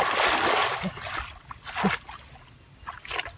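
Shallow muddy water splashing and sloshing as a person wades in and gropes through it by hand, loudest for the first second, then a few small separate splashes.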